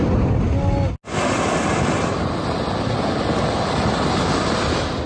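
Street traffic noise for about a second, broken off by a brief dropout; then a ground fountain firework (flower pot) hissing steadily as it sprays sparks, easing off near the end.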